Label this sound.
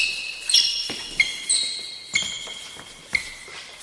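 basketball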